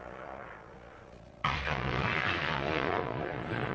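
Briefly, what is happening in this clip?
Loud rushing roar of heavy vehicle noise that eases off.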